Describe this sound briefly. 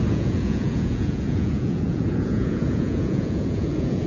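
Ocean surf breaking and washing up a sandy beach.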